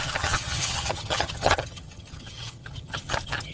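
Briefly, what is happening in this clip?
Toy skid steer loader pushed through wet, gritty mud.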